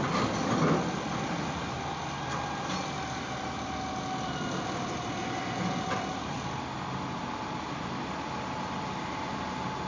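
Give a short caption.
Container reach stacker running.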